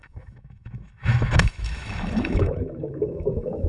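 A sudden splash into water about a second in, followed by steady underwater bubbling and gurgling.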